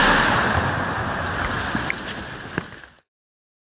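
A single loud shotgun blast whose noisy, reverberating tail dies away over about three seconds, with two sharp clicks near the end, then cuts off suddenly.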